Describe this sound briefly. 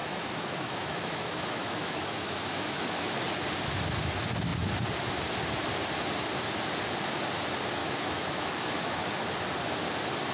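Heavy rain pouring steadily on foliage.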